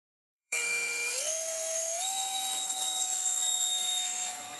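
Electric ducted fan of an RC F-35C model jet at high power on its takeoff run: a loud whine over a rushing of air, starting abruptly under a second in, stepping up in pitch twice within the next second and a half, then holding steady.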